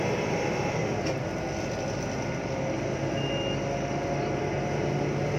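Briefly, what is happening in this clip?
Daewoo BH115H city bus under way, heard from inside the cabin.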